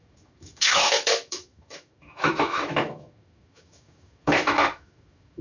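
Sticky tape pulled off the roll in three short, loud crackling strips, about a second apart.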